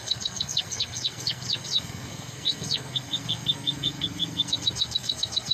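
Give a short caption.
White-headed munia singing.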